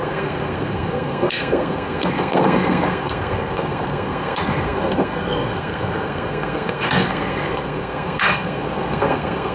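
DMM Phantom aluminium wire-gate carabiner being handled, its wire gate clicking as it is pushed open and snaps shut: four sharp clicks with softer ticks between.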